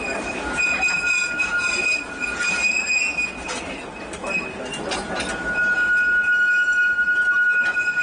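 Park passenger train running on its track, heard from an open-sided car: a low rolling rumble with scattered clicks, and the wheels squealing against the rails in steady high tones that grow louder about five and a half seconds in.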